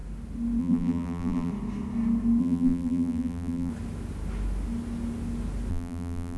Sound effects > Other mechanisms, engines, machines
Aircon groan
Metal pipe noise of an aircon system in a scientific building. Recorded on an iPhone 12 Pro.
eeire, groan, metallic